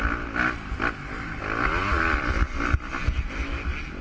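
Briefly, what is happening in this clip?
Motocross bike engine heard from on board, revving up and falling off again and again as the rider works through the gears, with a steady low rumble of wind on the microphone and sharp knocks from the bumps.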